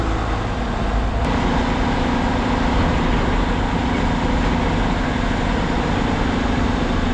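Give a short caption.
MSRTC bus diesel engine and road noise, heard inside the cabin while the bus is driving.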